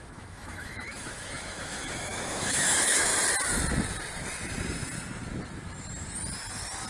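Radio-controlled model cars driving on brick paving. A whine rises in pitch about half a second in and again near the end, and a louder hissing rush peaks about two and a half seconds in as a car runs close by.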